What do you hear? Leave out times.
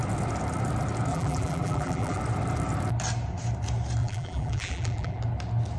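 A pot of chikuzenni simmering, as a steady low bubbling hiss under a low hum.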